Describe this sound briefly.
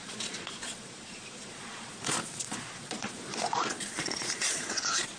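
Handling of a chocolate surprise egg's plastic toy capsule.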